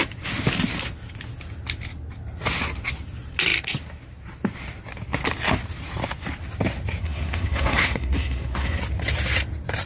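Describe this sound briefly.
Cardboard shipping boxes being opened by hand: packing tape cut and torn, flaps scraping, and boxes knocking, in short irregular scrapes and thumps.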